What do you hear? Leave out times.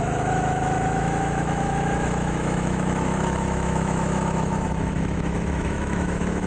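Go-kart engine running continuously, its pitch climbing as it speeds up along the straights and dropping back through the corners, several times over.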